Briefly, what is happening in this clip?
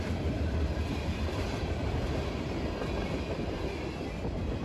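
Norfolk Southern freight train rolling past on jointed track, the wheels clicking over the rail joints car after car with a steady low rumble.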